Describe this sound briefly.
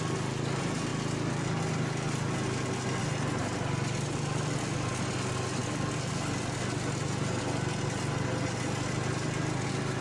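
Engine of a homemade lawn cart built from a 1979 JC Penney riding mower, running loud and steady as the cart is driven.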